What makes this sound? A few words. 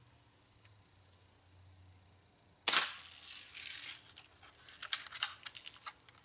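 air rifle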